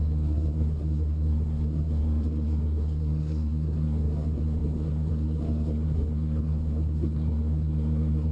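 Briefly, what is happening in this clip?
Cessna 152's four-cylinder Lycoming piston engine and propeller running steadily at takeoff power, heard from inside the cabin during the takeoff roll on grass.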